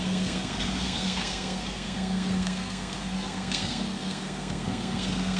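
Whiteboard marker writing on a whiteboard: a few faint short strokes and light taps, over a steady low hum of the room.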